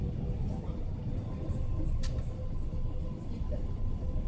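Cabin noise inside an Airbus A380 taxiing: a dense low rumble of the engines and rolling gear with a faint steady engine whine.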